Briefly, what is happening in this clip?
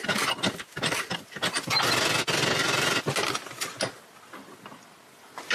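Thin sheet metal being bent and worked by hand in a steel bench vise: irregular clanks, taps and rattles of the sheet against the vise jaws, with stretches of metal scraping and rubbing.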